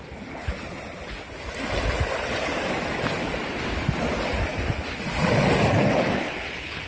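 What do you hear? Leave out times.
Sea waves washing onto the shore, surging and falling back.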